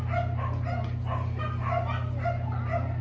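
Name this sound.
puppy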